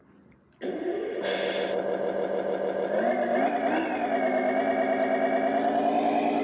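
Simulated Detroit Diesel truck engine sound from an ESP32 sound controller, played through the speaker of a Tamiya King Hauler RC truck. It starts up about half a second in with a brief hiss, revs up once and drops back a few seconds later, then idles steadily and fades out near the end.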